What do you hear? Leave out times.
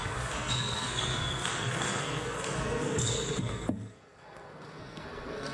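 Table tennis rally.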